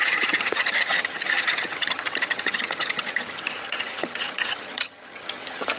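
Resin being stirred in a small plastic cup: a fast, uneven run of small clicks and scrapes that stops suddenly about five seconds in.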